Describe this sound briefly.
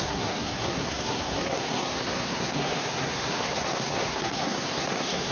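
Heavy rain falling steadily onto floodwater and trees: a dense, even hiss with scattered drop ticks.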